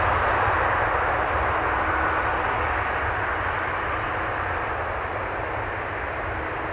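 Twin GE90-115B turbofan engines of a Boeing 777-300ER at takeoff thrust during the takeoff roll: a steady rushing jet noise that slowly fades as the aircraft moves away down the runway.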